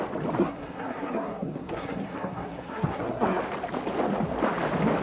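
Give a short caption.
A 10-foot reef shark rolling and thrashing at the surface beside a boat as it fights a steel bait wire: continuous heavy splashing and churning water, with irregular thumping splashes.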